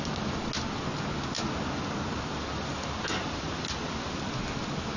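Wood fire of twigs and branches burning in a metal drum, crackling with a handful of sharp, irregular pops over a steady low rumble.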